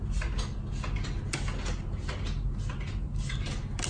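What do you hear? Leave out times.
Magic: The Gathering proxy cards being handled one by one: cards sliding against each other and set down on a playmat, making many small irregular clicks and rustles, two of them sharper, over a steady low hum.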